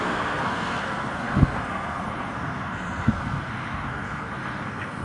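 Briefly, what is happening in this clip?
Miniature railway train running past, a steady rushing noise that slowly fades.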